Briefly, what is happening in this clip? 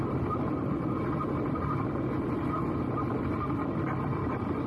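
Motorcycle engine running steadily while the bike is ridden, with road noise.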